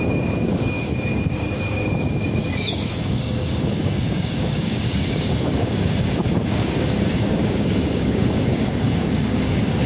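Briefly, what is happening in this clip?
ER9M electric multiple unit rolling past close by: a steady loud rumble of wheels on rails.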